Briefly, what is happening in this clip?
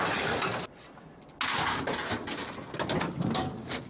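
Heavy, rusted scrap-metal pieces thrown by hand from a truck bed onto a scrap-metal pile.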